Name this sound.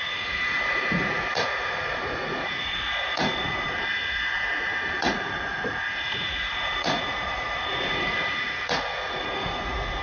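IPL device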